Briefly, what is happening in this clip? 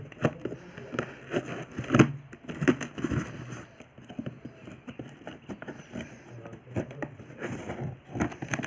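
A tape-wrapped cardboard parcel being cut and torn open: irregular rips, scrapes and crinkles of packing tape, plastic wrap and cardboard.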